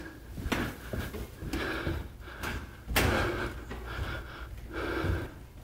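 Breathing of a person climbing stairs: short breaths every second or so, faint.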